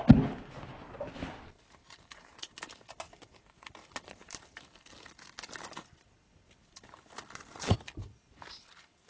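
A cardboard box and its packaging being opened and handled: a string of short scrapes, rustles and clicks, with a thump about half a second in and another near the end.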